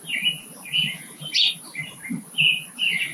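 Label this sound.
bird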